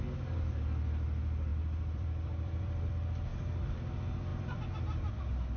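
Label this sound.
bus engine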